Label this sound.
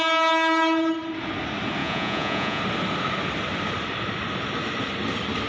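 train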